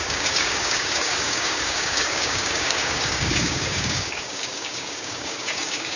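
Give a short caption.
Steady rain falling, with many individual drops ticking over a constant hiss.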